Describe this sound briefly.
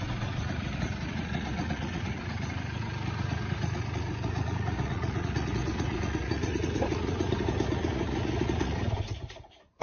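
Suzuki Satria two-stroke motorcycle engine running.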